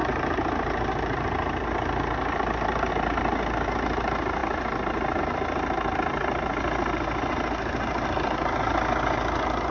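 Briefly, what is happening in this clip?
Airbus H135 helicopter's rotors and twin turbine engines running steadily as it comes in and descends to land.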